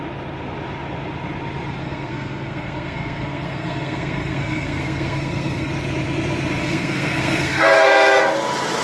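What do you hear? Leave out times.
Canadian Pacific diesel locomotives at the head of a loaded coal train approaching, growing steadily louder.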